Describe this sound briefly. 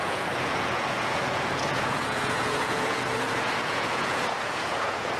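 Diesel engines of heavy demolition excavators running under load, their pitch rising and falling as they work, over steady road traffic noise. A lorry passes late on.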